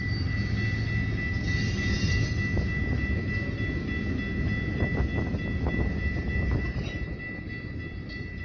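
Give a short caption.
Union Pacific freight train of rock hopper cars rolling past a grade crossing, the wheels clattering over the rails.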